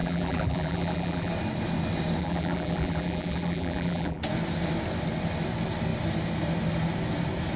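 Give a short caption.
Steady rumbling of a vehicle on the move.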